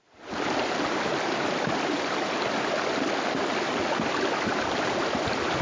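Steady rush of a mountain stream with a few faint clicks. The sound drops out for a moment near the start, at an edit.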